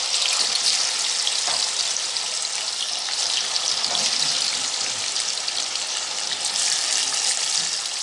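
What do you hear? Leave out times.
Marinated chicken pieces sizzling in hot coconut oil in a wok-shaped pan: a steady, crackling frying hiss, with a few light knocks now and then.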